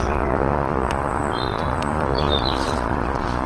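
Small birds chirping briefly several times over a steady outdoor background hiss with a low rumble.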